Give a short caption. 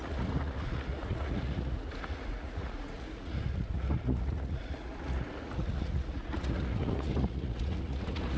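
Wind rushing over the camera microphone of a mountain bike descending a dirt trail, with the rumble of the tyres on the dirt and occasional sharp clicks and knocks from the bike.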